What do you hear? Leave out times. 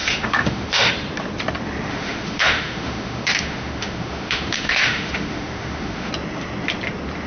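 Casino chips clicking against one another and against a metal chip tray as stacks are picked up and set back in the rack.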